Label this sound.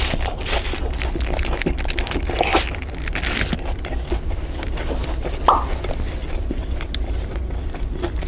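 chewing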